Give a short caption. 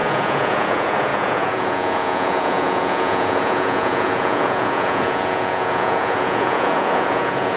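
Electric motor and propeller of a Sky Surfer RC glider in flight, heard from a camera on the plane: a steady whine over rushing wind.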